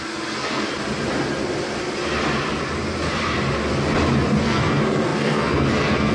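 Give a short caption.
Hesketh steam winding engine, a Worsley Mesnes twin-cylinder 500 hp colliery winder, running.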